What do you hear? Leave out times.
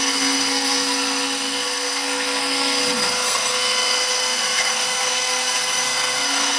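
3-axis CNC milling machine cutting aluminium 6061 with an end mill while contouring: a steady high whine over a constant cutting hiss.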